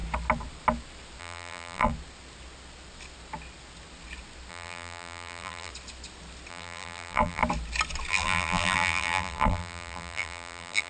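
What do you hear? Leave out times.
Scattered sharp clicks and knocks of a caught fish being handled and unhooked with pliers aboard a plastic kayak.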